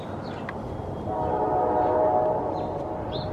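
A horn sounds one held chord of several notes, swelling in about a second in and fading out about two seconds later, over a steady low outdoor rumble. A few short high chirps come through around it.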